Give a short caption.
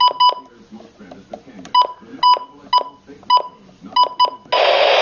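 A glitching Midland WR-100 weather alert radio beeps over and over: many short, high beeps in irregular clusters, each with a click.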